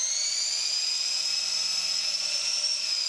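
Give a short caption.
The brushless motor and rotor of a Skyartec Wasp X3V flybarless electric RC helicopter whining.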